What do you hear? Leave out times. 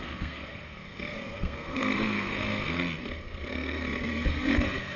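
Motocross bike engine being ridden hard, its pitch rising and falling over and over as the throttle opens and closes, with occasional sharp knocks and rattles.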